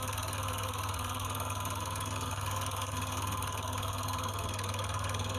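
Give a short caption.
Acoustic guitar lying flat, its strings mechanically agitated by a small handheld device, giving a continuous buzzing drone with a strong low hum and many sustained ringing overtones.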